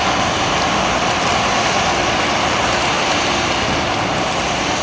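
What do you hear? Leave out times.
Boats on the water.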